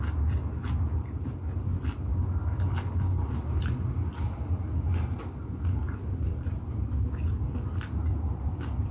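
A person chewing a mouthful of rice and chicken adobo eaten by hand, with many small, sharp mouth clicks. A steady low rumble runs underneath.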